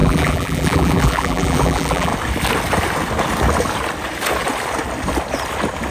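Open-water swimmers in wetsuits doing front crawl, their arm strokes and kicks splashing and slapping the water in an irregular rhythm.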